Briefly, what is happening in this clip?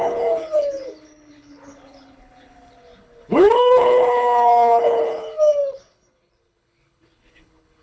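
A dog howling.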